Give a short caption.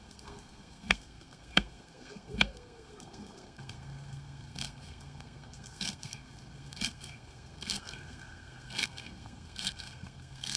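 Kitchen knife chopping carrots on a wooden chopping block.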